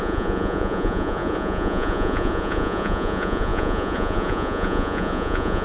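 Motorhome engine and road noise heard from inside the cab while driving: a steady low hum under an even rush, with faint light ticks now and then.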